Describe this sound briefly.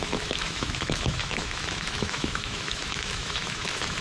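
Rain falling on a shallow puddle and wet fallen leaves: a steady patter with irregular, sharp drops plopping into the water.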